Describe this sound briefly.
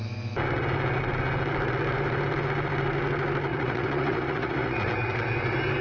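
X8 multirotor's electric motors and propellers droning steadily with a rushing wash of air, heard from a camera on the frame.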